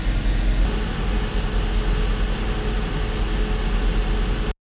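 Semi truck diesel engine running at idle, a steady low hum with a noisy rumble, heard from inside the cab. It cuts off suddenly into silence near the end.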